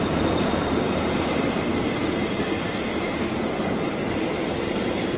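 Irish Rail commuter train running along a station platform: a steady rumble with a faint high squeal over it.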